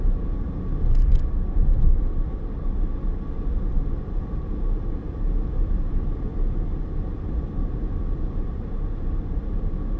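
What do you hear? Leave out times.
Steady low road and engine rumble inside a moving car's cabin.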